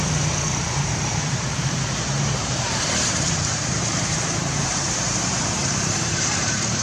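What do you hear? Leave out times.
Steady low rumbling background noise with no clear break, with faint voices in the distance.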